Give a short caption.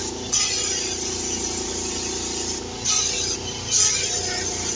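Pneumatic paint spray gun hissing steadily as it lays a first coat of paint, stopping for a moment several times, over a steady low hum.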